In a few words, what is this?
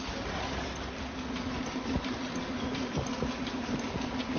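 engine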